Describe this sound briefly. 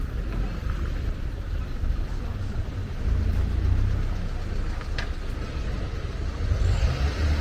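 Outdoor ambience: a low, uneven rumble throughout.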